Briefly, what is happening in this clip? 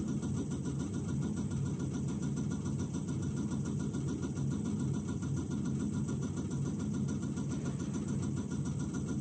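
Common rail injector test bench running an injector test: its motor and high-pressure pump run steadily under a rapid, even ticking from the injector being fired, with a steady high-pitched whine over it.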